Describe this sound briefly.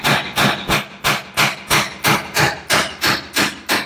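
Hammer tapping on a steel punch to drive a keyed steel boss back off a Ferguson TED20 brake cross shaft held in a vice.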